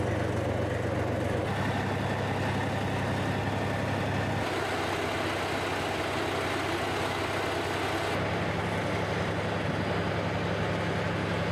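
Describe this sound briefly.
Diesel engine of a TOS-1A launch vehicle on a tracked tank chassis, running steadily.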